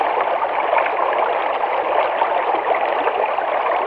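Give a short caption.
Shallow creek running over stones: a steady rush of flowing water with small irregular splashes.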